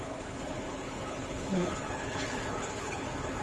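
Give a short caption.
Heavy mining machinery working, a hydraulic mining shovel loading a haul truck.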